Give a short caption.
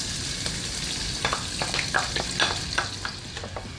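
Diced onion sizzling in melting butter and olive oil in a nonstick wok.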